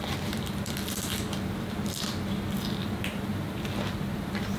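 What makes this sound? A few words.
eating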